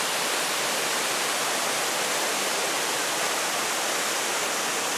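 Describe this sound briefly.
Waterfall: water pouring and cascading over rock ledges, a loud, steady rush of water.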